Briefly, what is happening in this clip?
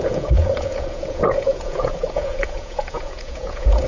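Muffled underwater sound from an action camera held below the surface while snorkeling: a steady dull rushing hum.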